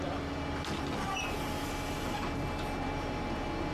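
Diesel engine of a single-deck bus idling at a stop, a steady low hum with a faint steady whine over it, heard from beside the bus.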